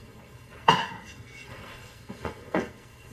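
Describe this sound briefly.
Metal spoon knocking and clinking against ceramic dishes a few times.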